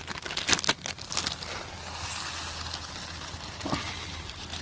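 Clear plastic bag of rice rustling as it is handled and tipped into a canteen cup of boiling water, with a run of sharp crackles in the first second or so.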